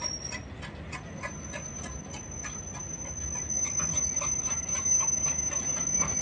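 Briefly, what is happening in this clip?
Open-top freight wagons rolling past on the rails, their wheels giving a steady high-pitched squeal.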